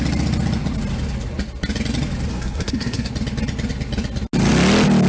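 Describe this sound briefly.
Harley-Davidson motorcycle engine running steadily.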